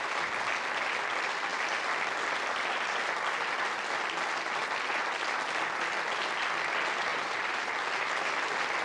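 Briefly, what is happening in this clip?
Theatre audience applauding steadily at the curtain call: dense, sustained clapping.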